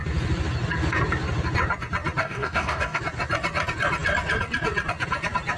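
Thin flat file rasping back and forth along the cut edge of an aluminium window profile's slot, a quick run of short scraping strokes, several a second.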